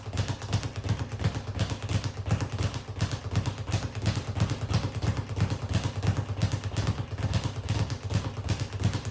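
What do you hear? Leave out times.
Speed bag being punched in a fast, continuous rhythm, the bag rattling against the rebound platform.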